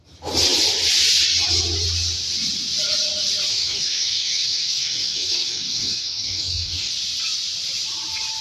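Two people hand-sanding dried wall putty with 180-grit waterproof sandpaper, making a steady high hiss that starts abruptly about half a second in.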